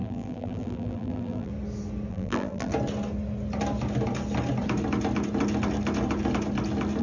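Italian sausage deep-frying in a wire fryer basket: the hot oil bubbling with dense crackling and popping, starting about a third of the way in. A steady low hum runs underneath.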